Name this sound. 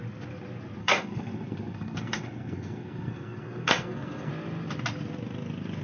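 airsoft rifle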